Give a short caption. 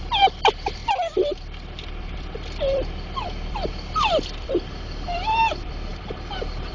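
Dachshund whining and yelping again and again in excitement: short high cries that slide up and down in pitch, over the low rumble of the moving car.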